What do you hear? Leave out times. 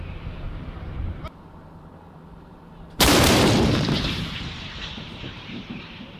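M109 Paladin 155 mm self-propelled howitzers firing. A very loud opening blast ends abruptly.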